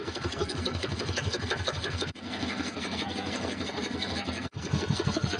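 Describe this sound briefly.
Home-built wood-fired alpha Stirling engine running, its pistons and linkages making a faint, steady rhythmic beat, heard in several short clips joined by sudden cuts. The beat grows louder just before the last cut and is fainter after it.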